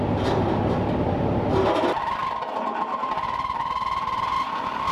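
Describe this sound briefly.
Reciprocating saw (Sawzall) cutting the truck's sheet metal near the clutch pedal.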